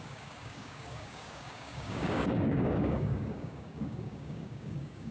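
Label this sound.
thunderstorm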